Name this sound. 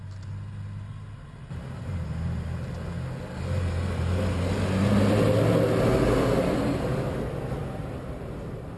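dump truck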